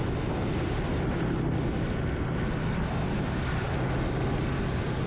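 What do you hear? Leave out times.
Road noise from a moving vehicle: an engine running at a steady speed under heavy wind rushing over the microphone.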